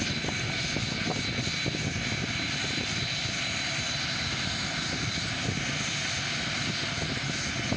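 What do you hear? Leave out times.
Cessna Citation 501's twin turbofan engines, Pratt & Whitney JT15Ds, whining steadily as the jet taxis.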